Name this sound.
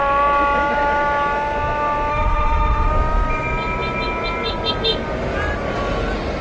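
siren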